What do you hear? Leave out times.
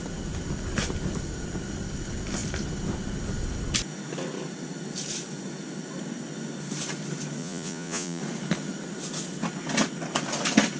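A steady hiss, with scattered light clicks and knocks as fishing tackle and a freshly caught fish are handled.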